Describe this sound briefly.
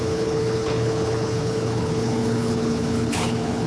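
Mowrey hydraulic elevator car travelling up, with a steady hum and a constant whine from the pump drive.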